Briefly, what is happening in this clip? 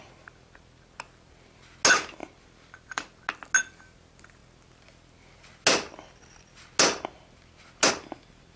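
Hand hammer striking a round punch that is being driven into a red-hot 4140 steel bar on the anvil to punch a hammer eye.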